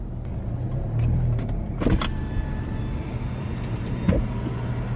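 Car's electric power window being lowered: a click, a steady motor whine for about two seconds, and a knock as it stops, over the low hum of the idling engine.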